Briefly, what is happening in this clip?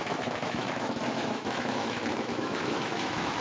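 A long run of firecrackers going off on the ground, the bangs coming so fast that they run together into one continuous crackle.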